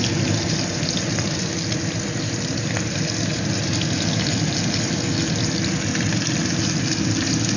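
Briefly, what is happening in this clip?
Steak sizzling steadily in a hot frying pan, a dense crackling hiss of searing meat, with a steady low hum underneath.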